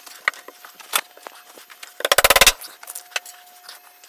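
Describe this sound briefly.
Cordless drill run in about five short bursts, boring pilot holes through plywood.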